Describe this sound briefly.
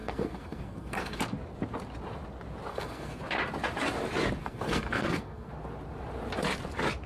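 The bench seat of a 1985 Ford F-150 being wrestled out of the cab.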